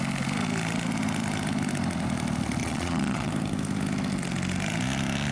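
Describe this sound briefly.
Extreme Flight Slick 580 RC aerobatic plane's motor and propeller running at low throttle on the ground, with a steady low hum that wavers.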